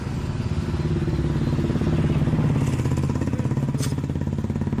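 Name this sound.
motor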